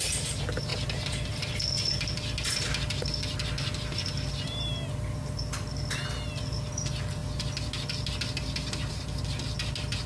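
Kittens pawing and scrabbling at a glass pane, with many quick taps and clicks of paws and claws on the glass and two short, high squeaks about four and a half and six and a half seconds in. A steady low hum runs underneath.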